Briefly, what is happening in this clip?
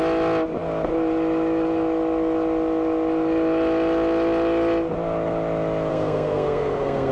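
2021 BMW G80 M3's twin-turbo 3.0-litre inline-six, with a non-resonated single midpipe, being driven hard on track.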